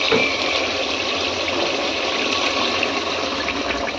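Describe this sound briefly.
Water poured in a steady stream into a pressure cooker of kofta and potato curry, splashing into the liquid to make the gravy.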